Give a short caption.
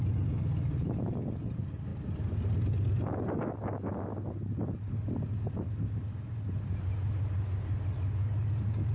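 A 2002 Chevrolet Silverado 1500's 5.3-litre V8 idling steadily and loud, with a muffler that needs replacing.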